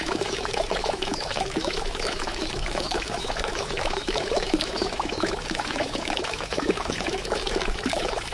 Ottilienquelle, Paderborn, Deutschland - Ottilienquelle ueber Wasser
a fountain
of reciprocity
back and forth
appreciating
every offer of yours
never
complaining
about
one of your moves
or moods
a place for swimming
out in the open
sky
Nordrhein-Westfalen, Deutschland, 11 July